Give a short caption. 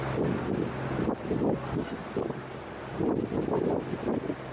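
Steady low drone of a river tourist catamaran's engines under the rush of wind across the microphone on the open deck.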